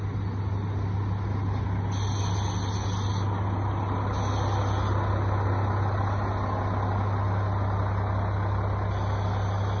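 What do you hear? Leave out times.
Diesel railcar's engine running with a steady low hum as the train draws slowly along the platform and stands.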